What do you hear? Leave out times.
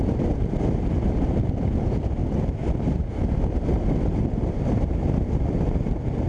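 Yamaha DragStar Classic motorcycle's V-twin engine running at steady cruising speed, a dull low rumble mixed with wind buffeting on the action camera's microphone.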